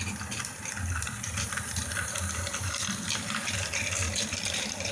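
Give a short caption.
Battery-powered toy train locomotive running on plastic track: a steady motor whir with the rattle of wheels and wagons on the track joints, hauling two flatcars loaded with coffee cans.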